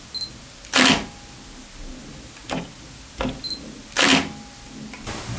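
Nikon DSLR worked twice through a homemade wooden foot switch: each time a small click and a short high focus-confirmation beep, then about half a second later the loud clack of the shutter firing.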